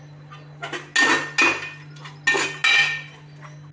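A metal spatula scraping and stirring against the sides and bottom of an aluminium pressure cooker: five rough metallic scrapes, the first about a second in and the rest roughly half a second to a second apart.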